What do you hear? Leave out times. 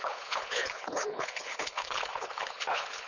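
A dog barking repeatedly in short, irregular barks.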